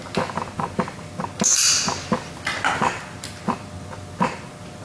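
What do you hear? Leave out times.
Dog nosing and licking at a small metal object held in a person's hand: irregular small clicks and light metallic clinks.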